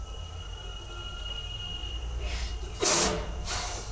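Handling noise as the phone is set down and propped against the laptop: a sharp rustling scrape about three seconds in, with softer rustles just before and after it, over quiet room tone and a faint thin whine.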